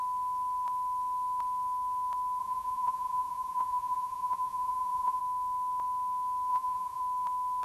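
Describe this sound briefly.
Steady high sine tone of a television test-card transmission, one unbroken pitch.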